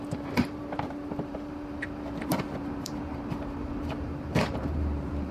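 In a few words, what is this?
marker light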